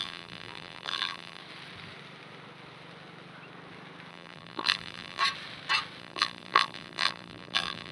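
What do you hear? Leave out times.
Food sizzling on a hot tawa while rice and vegetables are stirred together, with a metal spatula scraping and clanking against the pan.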